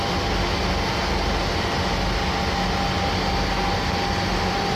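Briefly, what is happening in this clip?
SMRT C651 train standing with its traction motors at zero torque: a steady hum and whir from the car's onboard equipment and air conditioning, with a thin steady high tone over it.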